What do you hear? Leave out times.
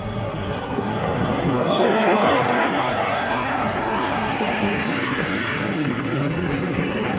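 NB-52 bomber's eight J57 turbojet engines at takeoff power as it rolls and climbs overhead.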